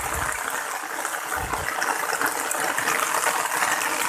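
Steady rain hissing and pattering on wet ground and vegetation. Two brief low rumbles come on the microphone, one at the start and one about two seconds in.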